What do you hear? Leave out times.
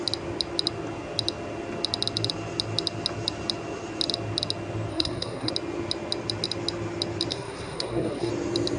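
Dosimeter's Geiger–Müller tube clicking at random, irregular intervals, now and then bunching into quick runs; each click is one detected ionising particle. A faint steady hum sits underneath.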